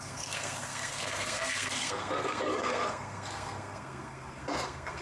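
Water poured from a steel pan into a rice cooker's nonstick inner pot over washed basmati rice: a steady rushing pour lasting about three seconds and growing louder as the pot fills, followed by a single short knock.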